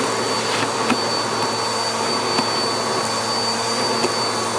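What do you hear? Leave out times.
Vacuum cleaner running steadily with a high motor whine, its hose and crevice tool sucking debris off a shag carpet. Occasional sharp clicks sound over the hum.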